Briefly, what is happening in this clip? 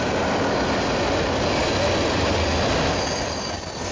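CSX freight train's cars rolling past close by: a loud, steady rumble of wheels on rail, with high, wavering wheel squeals coming and going.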